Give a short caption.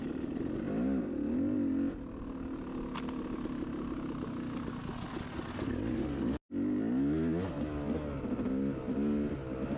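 Yamaha YZ250X two-stroke dirt bike engine under way on a trail, its pitch rising and falling again and again as the throttle is opened and closed.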